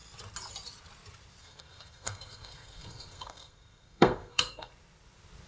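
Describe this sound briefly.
Silicone spatula stirring a thin milk and semolina mixture in a stainless steel saucepan as it heats toward the boil, with faint scraping.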